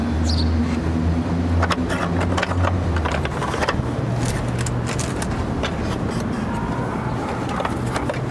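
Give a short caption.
Scattered short bird chirps over a low background hum, with light clicks and taps of small objects being handled.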